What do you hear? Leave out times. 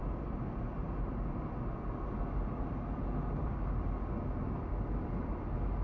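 Inside a moving car: the steady low rumble of engine and tyre noise while driving along a road, heard from the cabin.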